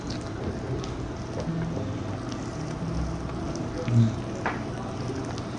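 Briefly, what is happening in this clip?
Frozen pork belly sizzling steadily on a tabletop grill plate.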